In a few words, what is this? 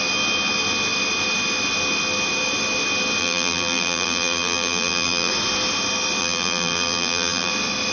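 CNC milling machine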